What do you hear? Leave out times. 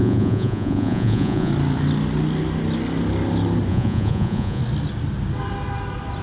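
Passing road traffic.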